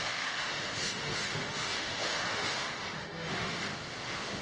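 Water in a cave stream passage, a steady rushing hiss that swells a little now and then.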